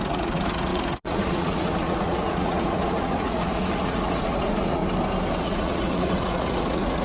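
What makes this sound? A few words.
tractor engine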